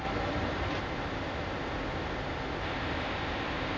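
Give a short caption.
Steady hiss and room noise from an open video-link audio feed with no one talking.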